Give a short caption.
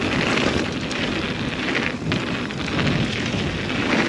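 Mountain bike ridden over a rough trail, recorded on a GoPro Hero 9: tyres rolling and the bike rattling, with many small knocks, under a continuous rush of wind across the camera microphone.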